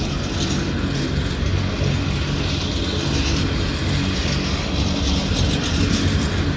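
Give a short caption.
A train of empty coal hopper wagons rolling past, a steady rumble of steel wheels and running gear on the track.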